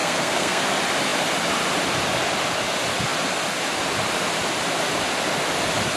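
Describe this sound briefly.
Tall tiered waterfall rushing, a steady, even hiss of falling water.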